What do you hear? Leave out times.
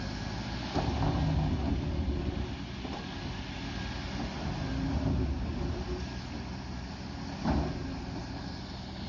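JCB backhoe loader's diesel engine running under load, its pitch rising and falling as the machine works, with several sharp clanks and thuds from the bucket and earth.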